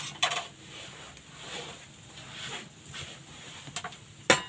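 A few light clicks and knocks, with one sharp knock about four and a half seconds in, over a faint steady hiss.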